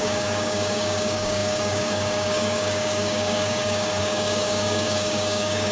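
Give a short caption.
Vacuum cleaner running steadily, its hose nozzle sucking dust out of a DVR's cooling fan.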